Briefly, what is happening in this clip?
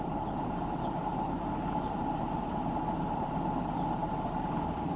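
A car driving, its engine and tyre noise making a steady hum and rush with no distinct events.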